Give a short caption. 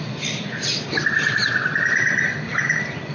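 Several birds calling.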